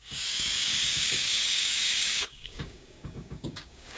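A vape coil in a rebuildable dripper on an iJoy Capo 216 squonk mod firing in power mode at 75 watts: a steady hissing sizzle of the coil and the drawn air for about two seconds, stopping suddenly. Faint creaks of a chair follow.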